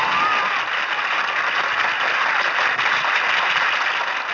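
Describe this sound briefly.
A cabaret audience clapping steadily.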